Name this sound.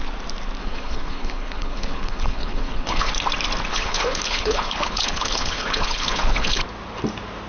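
pouring liquid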